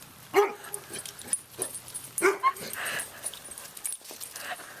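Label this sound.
dog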